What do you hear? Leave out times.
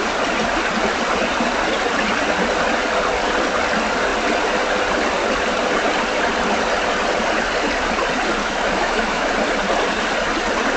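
Steady rushing outdoor noise with no change in level.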